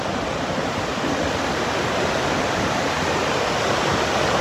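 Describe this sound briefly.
Trains standing at a station platform: a steady rushing noise of running equipment.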